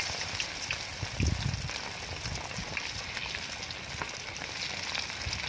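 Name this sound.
deep frying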